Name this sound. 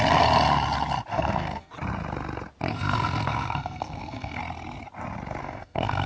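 lion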